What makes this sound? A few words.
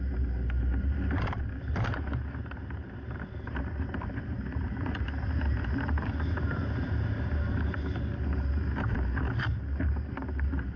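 wind noise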